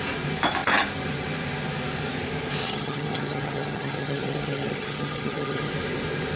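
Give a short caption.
A frying pan of nimono (vegetables simmering in stock) bubbling steadily at a full boil on a gas stove.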